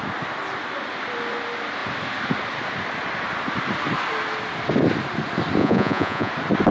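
Wind rushing steadily past the phone's microphone, with gusts buffeting it in loud, irregular bumps over the last few seconds.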